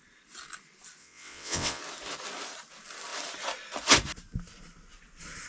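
Handling noise from unpacking resin 3D printer parts out of foam packaging: rustling with a few clicks and knocks, the loudest knock about four seconds in.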